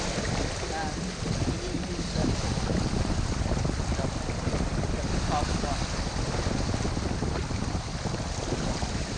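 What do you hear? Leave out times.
Steady wind rumble buffeting the microphone over water rushing along the hull of a sailboat under way under sail.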